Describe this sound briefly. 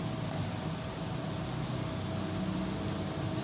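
A small cardboard box and its plastic packaging being handled and opened by hand: scattered rustles and clicks.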